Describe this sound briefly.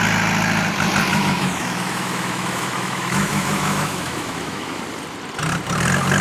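JCB backhoe loader's diesel engine working under load, revving up and dropping back several times as the loader bucket digs into and lifts crushed stone.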